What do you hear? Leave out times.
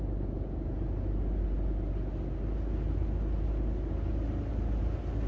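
Fishing boat's engine running steadily under way, over the rush of water from the wake and wind on the microphone.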